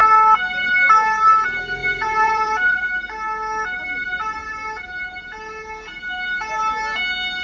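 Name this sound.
siren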